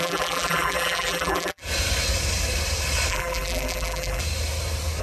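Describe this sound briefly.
Water from a garden hose running into a plastic bucket, a steady rushing hiss.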